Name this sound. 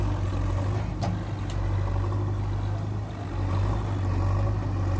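diesel engine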